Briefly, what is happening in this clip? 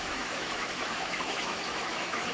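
Steady rush of flowing water.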